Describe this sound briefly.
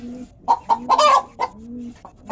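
A hen clucking in a steady run of low, evenly spaced notes, broken by several loud, harsh squawking calls.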